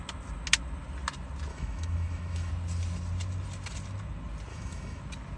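Low car rumble that swells for a couple of seconds about one and a half seconds in. Scattered small clicks and crackles come from a paper food bag being handled and food being eaten.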